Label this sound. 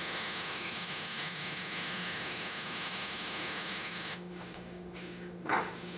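spray can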